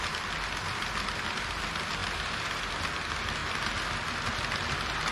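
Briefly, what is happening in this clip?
HO-scale model trains running on sectional track.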